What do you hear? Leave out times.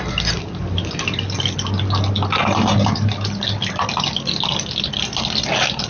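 Martabak frying in hot oil in an aluminium wok, crackling and sizzling, with a metal spatula clicking against the pan.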